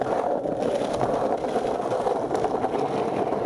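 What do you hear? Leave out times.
Skateboard wheels rolling over rough stone paving.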